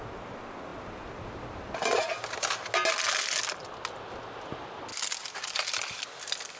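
Steady wind noise, then, from about two seconds in, two stretches of crackling and crinkling as plastic food containers and packaging are handled close to the microphone.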